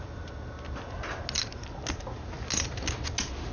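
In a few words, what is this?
poker chips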